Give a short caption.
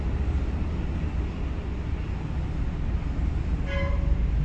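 Electric motor and propeller of a radio-controlled Cessna 182 model plane whining faintly in flight, over a steady low rumble.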